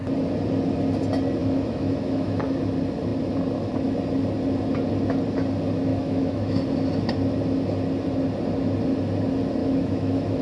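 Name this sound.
range hood fan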